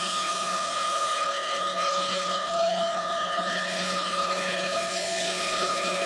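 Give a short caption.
Federal Signal Thunderbolt 1003 rotating outdoor warning siren sounding its steady Alert tone, loud and held at one pitch while the horn turns.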